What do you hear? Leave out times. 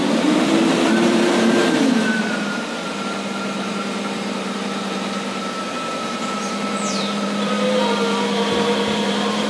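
Refuse truck's diesel engine running, rising and falling in pitch several times as it revs up and settles back.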